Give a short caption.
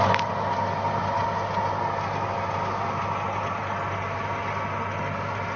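Tractor engine running steadily while it pulls a pneumatic maize planter through dry soil, with a steady tone from the machinery over the engine hum.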